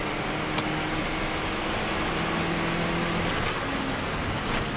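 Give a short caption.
Turbocharged Nissan Micra engine heard from inside the cabin while lapping a track.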